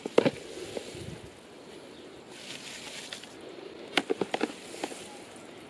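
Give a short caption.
Plastic scoop digging wet, reconstituted water-retaining gel granules out of a plastic bucket and tipping them onto compost in other plastic buckets, with scraping and sharp knocks of the scoop against the bucket rims.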